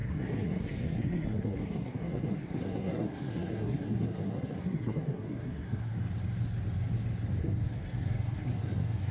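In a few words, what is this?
freight train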